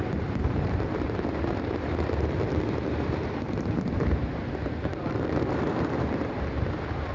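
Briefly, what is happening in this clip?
Fireworks display at its height, with many aerial shells bursting at once. The bangs run together into one loud, continuous din.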